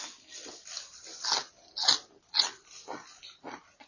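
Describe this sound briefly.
A person chewing and crunching a mouthful of spicy Thai seafood salad close to the microphone, in irregular bursts of crackles and clicks.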